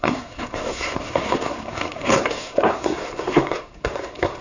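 Paper food packaging being handled: irregular crinkling and rustling with short sharp clicks, loudest a little after two seconds in.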